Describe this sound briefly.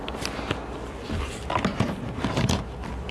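Handling noise from a camera being grabbed and moved around: irregular knocks, bumps and rubbing.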